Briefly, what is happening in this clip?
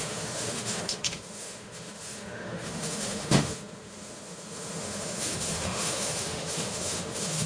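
Water rushing into the drained tank of a Bradford White gas water heater as it is refilled: a steady hiss.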